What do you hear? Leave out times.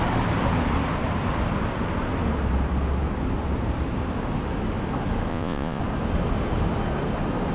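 Steady city road traffic: cars passing on a nearby street with a continuous low rumble of engines and tyres.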